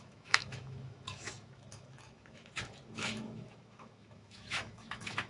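Metal spoon scraping and clinking against a glass bowl while scooping out martabak filling, several light, irregular clicks, the sharpest about half a second in.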